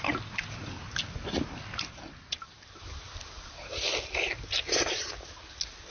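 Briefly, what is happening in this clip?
Close-up eating sounds: several short crunchy bites and chews among small clicks, with no speech.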